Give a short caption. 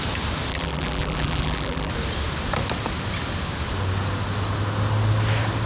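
Steady outdoor rushing noise.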